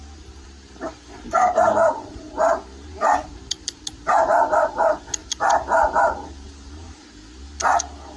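A dog barking repeatedly in short barks, some single and some in quick runs of two or three.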